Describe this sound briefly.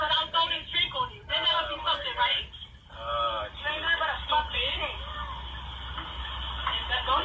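Voices from a dashcam recording played back through laptop speakers: a woman and others arguing inside a car, sounding thin like a phone, over a steady low hum.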